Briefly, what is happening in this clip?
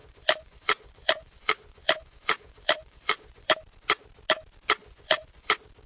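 Clock ticking steadily.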